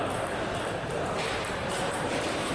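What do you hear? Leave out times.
Table tennis ball clicking back and forth between paddles and table in a rally, over steady chatter of many voices in a busy playing hall.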